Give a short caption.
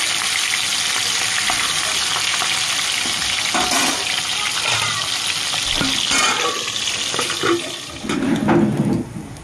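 Pieces of aar fish (a large catfish) frying in hot oil in an aluminium kadai, a steady loud sizzle. A metal spatula turning the pieces scrapes and knocks against the pan a few times.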